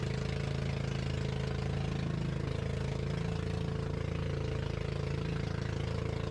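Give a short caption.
Small fishing bangka's engine running steadily as the boat travels across open sea.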